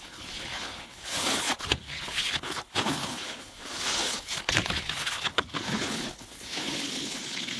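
Snowboard sliding and scraping over snow, with wind rushing on the microphone and a handful of sharp knocks.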